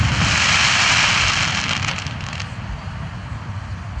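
Aerial fireworks shell's stars hissing and crackling just after the burst, the bang's echo dying away at the start; the crackle swells briefly, ends with a few sharp pops, and fades out after about two and a half seconds.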